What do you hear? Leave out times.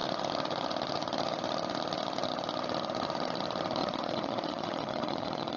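Engines of wooden outrigger fishing boats running steadily, a continuous mechanical hum with an unchanging pitch.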